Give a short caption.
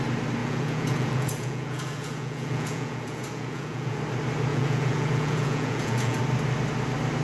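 Steady low hum of the meat room's refrigeration and air handling.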